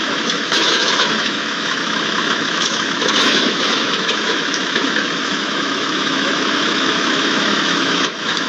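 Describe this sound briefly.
Diesel engine of a Komatsu WB93R backhoe loader running steadily as its bucket presses down on a car roof.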